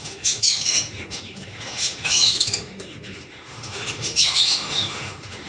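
Small parrots chirping and calling in short high bursts, three clusters of calls.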